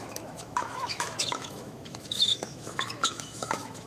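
Pickleball paddles striking a plastic pickleball during a rally: a string of sharp, hollow pops at uneven spacing, with a short high squeak near the middle.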